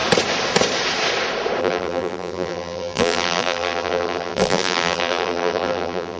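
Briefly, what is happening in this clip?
Rifle shots from an AR-15 carbine, about eight in all.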